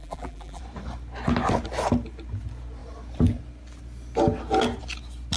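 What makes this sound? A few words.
utility knife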